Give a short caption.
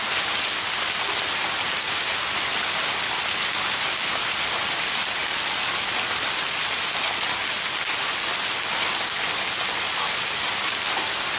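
Steady rain falling: an even hiss with scattered sharp ticks.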